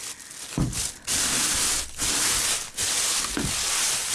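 Thin plastic bag rustling and crinkling as it is pulled off a plastic plant pot, with two sharp knocks, about a second in and near the end.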